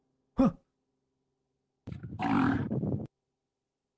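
A bull bellowing angrily twice, each call about a second long and about three seconds apart, after a short shouted word near the start.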